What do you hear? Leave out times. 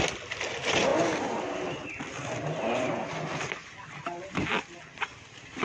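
Repeated chopping blows of a long-handled blade into the fibrous crown of a felled coconut palm, cutting down to the palm heart. There are about seven sharp strikes at uneven spacing.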